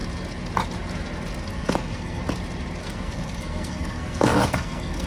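Heavy fire burning through a wood-framed house: a steady rush of flame over a low rumble, broken by sharp cracks and pops of burning wood every second or so, with a louder, longer burst of crackling about four and a half seconds in.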